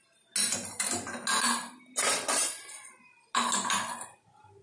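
Ceramic mugs clinking and knocking against a black metal wire plate stand as they are hung by their handles on its hooks: about four short bursts of clatter with silent gaps between.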